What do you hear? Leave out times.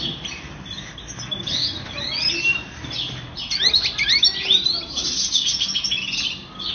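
Caged European goldfinches twittering and singing: a continuous run of quick, short chirps and trills.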